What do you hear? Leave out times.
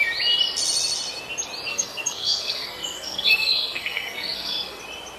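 Birds chirping over a steady high insect drone in forest.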